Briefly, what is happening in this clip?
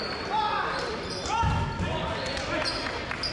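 Dodgeballs bouncing and thudding on a hardwood gym floor during play, with players' voices calling out across the court, all echoing in a large gym hall.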